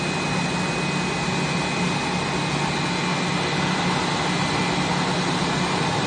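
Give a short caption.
EPE foam sheet extrusion line running: a steady mechanical hum and hiss, with a low drone and two thin, high, steady whines.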